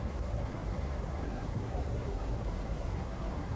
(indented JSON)
{
  "title": "berlin: friedelstraße - the city, the country & me: night traffic",
  "date": "2011-06-03 02:13:00",
  "description": "the city, the country & me: june 3, 2011",
  "latitude": "52.49",
  "longitude": "13.43",
  "altitude": "46",
  "timezone": "Europe/Berlin"
}